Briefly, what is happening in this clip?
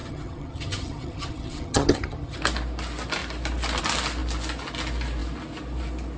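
Kitchen handling noises.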